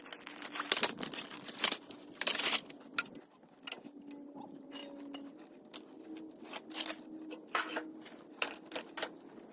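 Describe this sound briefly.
Irregular clanks, knocks and scrapes of metal gear being handled around a small crawler bulldozer and its steel sled sheet, with a faint steady hum underneath.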